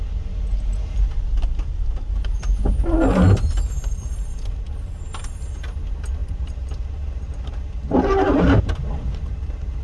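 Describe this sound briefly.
Low steady rumble of idling engines heard from inside a car.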